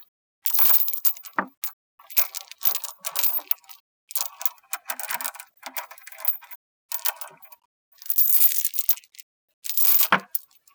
Sound effects > Objects / House appliances
chains foley
Chains being moved slightly, creating a weak tinkling sound
warehouse, foley, chain, metal